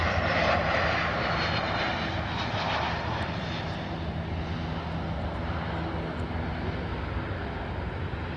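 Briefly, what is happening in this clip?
Boeing 737-800's CFM56-7B jet engines on landing approach.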